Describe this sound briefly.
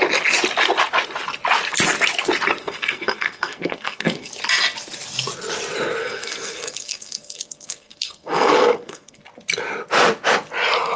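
Close-miked eating of crab and shrimp ramen.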